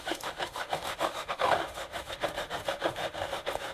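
Stone pestle scraping fresh herbs against the ridged inside of an earthenware namak-sab bowl, in quick rhythmic back-and-forth strokes, several a second, grinding the herbs down to a fine paste.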